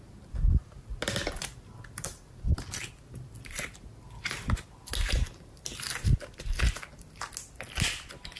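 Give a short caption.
Hands handling slime and plastic containers: irregular clicks, crackles and squishing.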